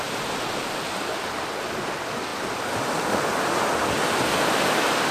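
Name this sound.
ocean waves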